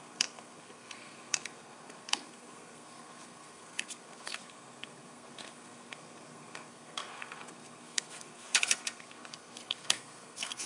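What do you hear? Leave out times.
Scattered small clicks, taps and scrapes of metal thumb screws and washers being turned down by hand against a carbon-fibre plate, with rubber isolation bushings between them. A faint steady hum runs underneath.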